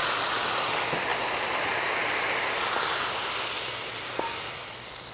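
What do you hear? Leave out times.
Hot wok sizzling as stir-fried bean sprouts and glass noodles are tipped out onto a plate, with a few light knocks of a wooden spatula.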